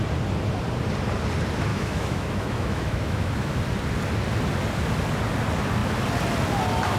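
Ocean surf rushing and breaking, a steady noisy wash with a heavy low rumble, with wind on the microphone.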